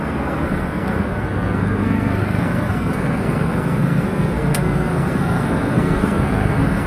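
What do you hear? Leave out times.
Steady road traffic noise with vehicle engines passing, and a few sharp knocks of a large knife chopping into green coconuts.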